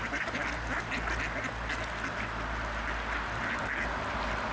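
A flock of mallard ducks quacking, many short quacks overlapping and repeating throughout, over a steady low rumble.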